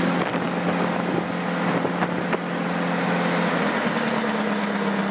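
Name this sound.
dumper engine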